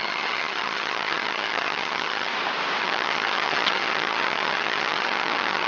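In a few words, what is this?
fountain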